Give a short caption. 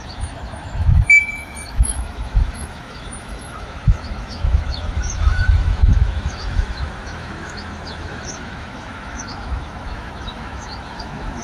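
Outdoor town ambience: a steady hum of distant traffic, with low thumps of wind buffeting the microphone now and then, and faint short chirps of small birds.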